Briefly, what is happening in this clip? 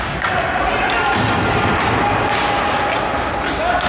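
Ice hockey rink sound: scattered distant shouting voices, with sharp clacks and thuds of sticks and puck on the ice and boards.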